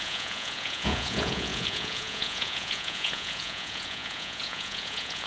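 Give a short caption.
Chicken pieces wrapped in potato deep-frying in hot sunflower oil in an iron wok.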